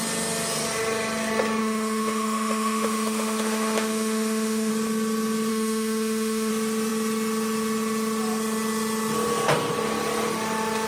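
Hydraulic sawdust baling press running, its electric motor and hydraulic pump giving a steady hum, with a few light clicks early and one sharp knock about nine and a half seconds in.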